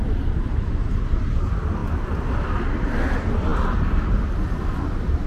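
Wind rumbling on the microphone over street traffic noise, with a passing vehicle swelling and fading around the middle.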